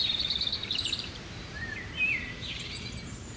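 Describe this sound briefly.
Small birds chirping and singing.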